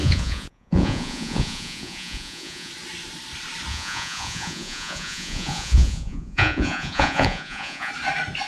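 Kitchen noise from someone cooking: a steady hiss for about five seconds that cuts off suddenly, then light clinks and clatter of dishes and utensils.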